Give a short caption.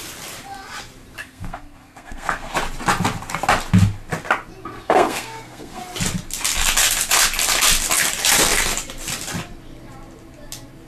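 Hands handling trading-card boxes, packs and cards: a run of small clicks and taps, with several louder bursts of crinkly rustling from the packaging.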